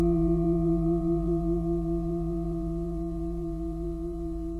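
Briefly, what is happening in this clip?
Gamelan metal instruments ringing on and fading out at the close of a piece. Several tones are held together, and one of them wavers in a quick pulse that slows as the sound dies away.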